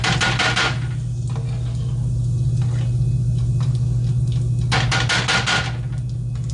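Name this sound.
skimmer and pan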